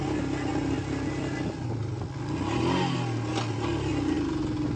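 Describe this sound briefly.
Royal Enfield Himalayan's single-cylinder engine running at steady throttle while riding a dirt trail.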